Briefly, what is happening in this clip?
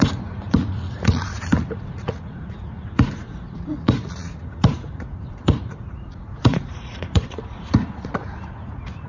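A rubber basketball bouncing on an asphalt driveway as it is dribbled.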